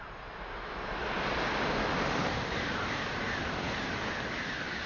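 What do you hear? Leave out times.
Doctor Yellow, the 923-series Shinkansen inspection train, passing through a station at speed.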